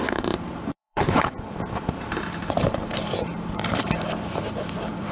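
Handling noise from binoculars and their rubber lens caps: short scuffs and clicks, the loudest about one and a half seconds in, just after a brief gap of silence, then faint scattered clicks and rustles.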